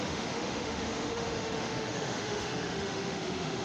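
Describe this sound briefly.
São Paulo Metro K-series train pulling into an underground station platform: a loud, steady rush of wheels on rail, with a whine that falls slowly in pitch as the train slows.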